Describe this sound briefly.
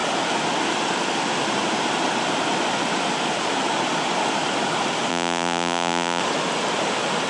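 Rocky stream babbling and rushing over small cascades between boulders: a steady, unchanging rush of water.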